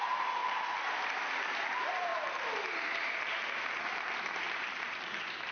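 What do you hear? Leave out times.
A crowd applauding and cheering.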